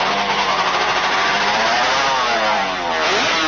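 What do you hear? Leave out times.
Drag-racing sprint motorcycle engine revved over and over while standing.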